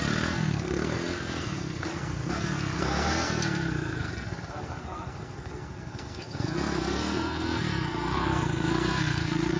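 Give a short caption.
Small step-through motorcycle engine idling steadily.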